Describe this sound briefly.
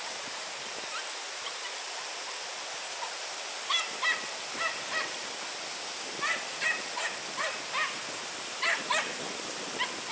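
Hunting dachshunds baying.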